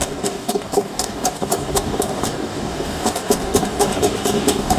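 Heavy cleaver chopping peppers and herbs fine on a wooden cutting board: a steady run of quick knocks, about four to five a second.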